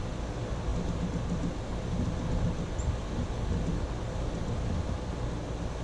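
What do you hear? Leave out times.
Steady, fluctuating low outdoor rumble, with a few short, faint high chirps from small birds scattered through it.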